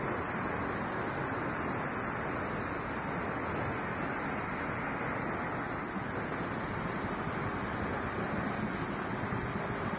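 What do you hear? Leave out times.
Oxy-fuel cutting torch on a CNC plate-cutting machine, its oxygen jet blowing through steel plate with a steady rushing noise.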